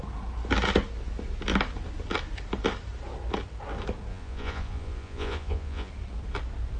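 Chewing and crunching a hard ice cube coated in matcha powder: irregular sharp crunches, with a loud cluster about half a second in, over a steady low hum.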